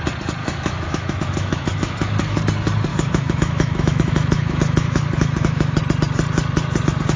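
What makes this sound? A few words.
motorcycle exhaust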